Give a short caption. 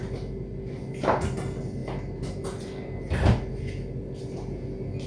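About half a dozen scattered soft knocks and clicks from household handling, the last as a bowl is picked up, over a faint steady hum.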